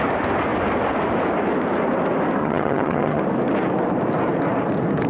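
Red Arrows BAE Hawk T1 jets' Rolls-Royce Adour turbofans: loud, steady jet noise with no break.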